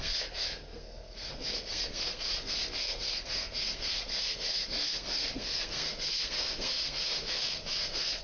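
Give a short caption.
Hand sanding along the edge of a freshly routed slot in a wooden panel: rapid back-and-forth scratchy strokes, in several runs with short pauses between them.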